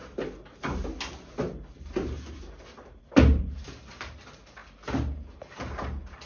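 Books and papers being handled on a wooden desk: a string of knocks and thumps with paper rustling, the loudest thud about three seconds in.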